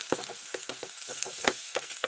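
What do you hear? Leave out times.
Sliced onion and tomato sizzling in hot cooking oil, stirred with a wooden spatula that clicks and scrapes against the pan.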